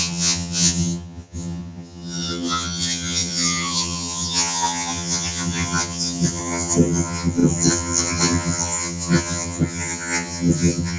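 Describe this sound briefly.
Liquid poured while making French press coffee.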